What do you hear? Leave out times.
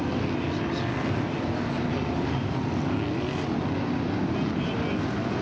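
BriSCA F1 stock cars' V8 engines running as a pack circles the shale oval, a loud, steady engine noise with no let-up.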